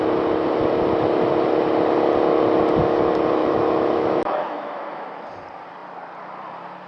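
Motorcycle cruising at highway speed: wind rush with a steady engine drone. About four and a half seconds in, the sound drops abruptly to a quieter, lower motorcycle engine hum at slower road speed.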